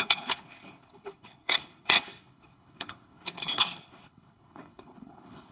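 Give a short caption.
Metal motorcycle parts clinking and knocking as an engine-mount spacer and bracket are handled and fitted.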